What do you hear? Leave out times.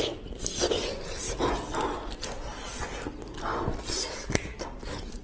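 Close-miked ASMR eating: a run of irregular chewing and lip-smacking sounds as tender braised meat is torn from the bone and bitten.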